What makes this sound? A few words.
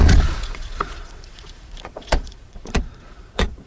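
car door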